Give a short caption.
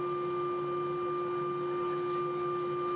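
Airbus A321 engines running at taxi power, heard from inside the cabin over the wing: a steady whine made of several held tones over a low rumble.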